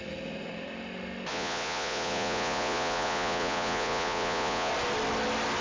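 Compound-turbocharged 6.4-liter Power Stroke V8 turbo diesel in a Ford F-250 running steadily on a load cell chassis dyno, then, about a second in, going suddenly to full throttle for a dyno power pull. It is loud, with the engine note climbing slowly as it pulls against the dyno's load.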